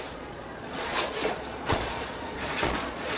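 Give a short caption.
Large sheet of plastic vinyl flooring rustling and swishing as it is spread and slid across a floor, with a few light knocks.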